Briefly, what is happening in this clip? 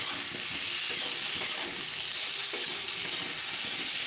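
Eggplant and potato pieces sizzling in hot mustard oil in a metal kadai while being stirred, the spatula scraping over the pan with a couple of sharp knocks.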